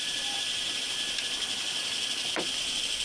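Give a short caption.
Steady high trilling of an insect chorus.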